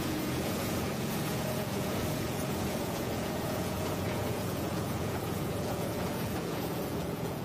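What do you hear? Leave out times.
Small tourist train running along its track, heard from on board: steady engine and wheel noise throughout.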